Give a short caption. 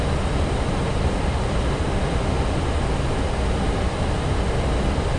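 Steady, unbroken rushing noise of an Airbus A320 in flight, heard inside the cockpit: airflow and engine noise, heaviest in the low range.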